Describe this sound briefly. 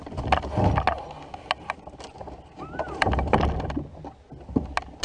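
Handling noise from a carried action camera with footsteps over dry leaves: irregular clicks, knocks and rustles, with a couple of low rumbles.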